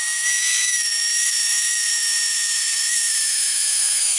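ES Industry LH216K cordless drill boring through thin-walled steel square tube with an 8 mm metal-drilling bit, its motor whine sped up to triple speed so it sounds as a steady, high-pitched whine. The pitch dips slightly near the end, and the sound changes abruptly just before the end.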